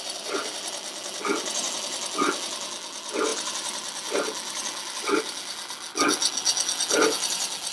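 HO-scale 4-4-0 model steam locomotive running: a steady high mechanical whir with a soft rhythmic beat about once a second, getting louder about six seconds in.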